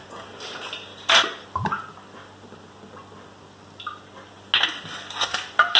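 Handling of a glass olive-oil bottle over a steel pot: a few sharp clicks and knocks, about half a second in and twice more near the end, the last the loudest, with olive oil poured from the bottle in between.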